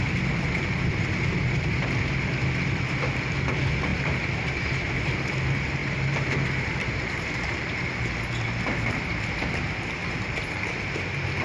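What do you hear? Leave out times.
Heavy rain falling steadily, a constant hiss with scattered sharp ticks of drops striking nearby surfaces.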